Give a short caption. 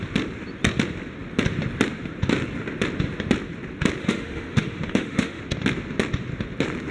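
Aerial fireworks display.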